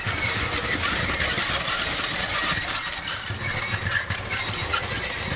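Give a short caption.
Vintage 1970s LEGO 12-volt train motor running steadily as the locomotive pulls its cars around plastic track, a constant mechanical whir over a low hum.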